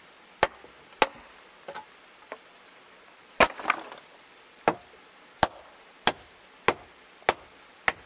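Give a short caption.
Dry woven bamboo and old wooden poles being handled and pulled apart.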